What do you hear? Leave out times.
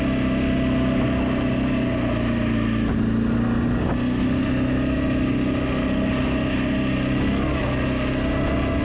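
CFMOTO X8 EFI quad's V-twin engine running at a steady speed, its pitch shifting only slightly.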